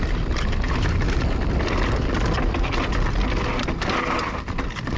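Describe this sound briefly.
Wind rumbling on the action camera's microphone as a Canyon Torque enduro mountain bike rolls down rocky dirt singletrack, with frequent clicks and knocks from the tyres on stones and the bike rattling over the bumps.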